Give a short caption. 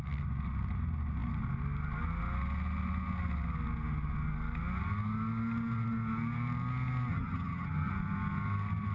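Snowmobile engine running hard under the rider, its pitch rising and falling several times as the throttle is opened and eased.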